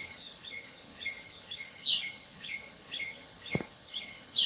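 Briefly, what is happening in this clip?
Forest ambience: a steady high-pitched insect drone.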